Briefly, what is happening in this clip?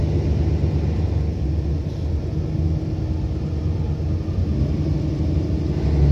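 Mercedes-Benz Citaro O530 city bus's diesel engine and drivetrain heard from inside the passenger cabin, running under way with a low rumble.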